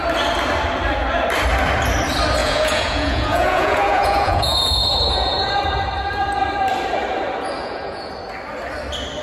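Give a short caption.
Basketball dribbling on a hardwood gym floor, with voices calling out over it, all echoing in a large gymnasium.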